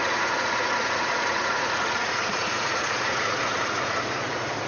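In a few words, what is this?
car engine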